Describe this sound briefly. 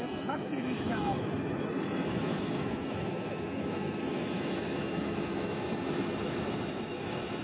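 Radio-controlled model aircraft engines.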